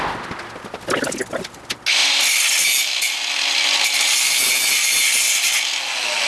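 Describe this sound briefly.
Angle grinder's abrasive wheel grinding the corner off an aluminum heat sink pressed against it by hand. The grinding falls away for a moment.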